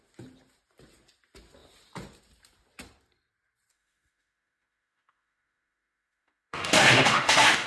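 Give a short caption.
Rummaging through a cardboard box of small electrical parts in plastic bags, with scattered quiet clicks and rustles.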